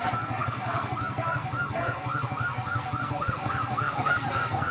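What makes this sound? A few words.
siren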